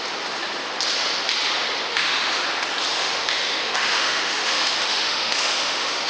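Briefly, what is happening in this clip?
Water splashing in a swimming pool during a water polo game, a steady rush broken by many sharp slaps and taps on the water.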